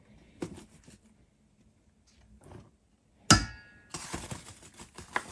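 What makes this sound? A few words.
pouring flour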